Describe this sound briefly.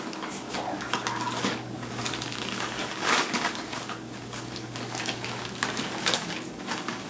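Wrapping paper crinkling and rustling in irregular crackles as a toddler handles a wrapped present.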